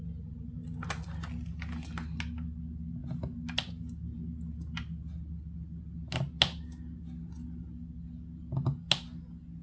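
Scattered light clicks and taps of a diamond-painting drill pen picking up small resin drills from a tray and pressing them onto the canvas, a few of them sharper, over a steady low hum.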